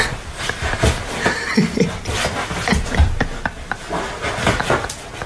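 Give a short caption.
A fluffy puppy scrabbling at a fabric sofa, its claws scratching and rubbing the cushions in irregular bursts.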